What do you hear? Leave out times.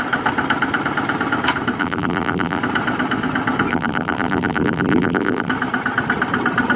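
Single-cylinder diesel engine of a Kubota ZT155 two-wheel walking tractor running under load with a fast, even chug, growing louder and softer a few times as it tries to drive out of deep mud.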